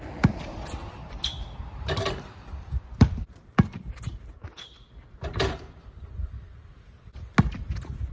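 A basketball bouncing on a concrete driveway as it is dribbled: sharp single bounces a few seconds apart, with a couple of longer rattling crashes between them.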